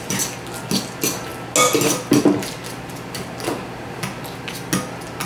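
A metal fork stirring a thick mash of banana and grated zucchini in a mixing bowl, with irregular clicks and scrapes as the fork knocks against the bowl. A few louder clicks come about two seconds in.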